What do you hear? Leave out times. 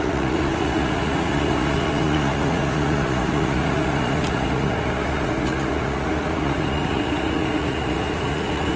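Mobile crane's diesel engine running steadily under load as it hoists a long aluminium tent arch, with a thin whine above the engine's hum.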